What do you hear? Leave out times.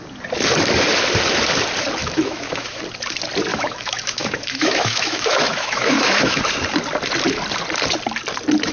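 Water splashing and sloshing as a sea kayak is capsized and rolled back upright with a wooden Greenland paddle in a swimming pool.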